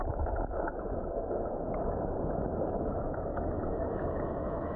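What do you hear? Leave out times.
Abol Falls, a waterfall, rushing steadily.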